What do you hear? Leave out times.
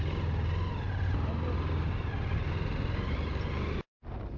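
Motorcycle running on the road, a steady low engine hum mixed with road noise.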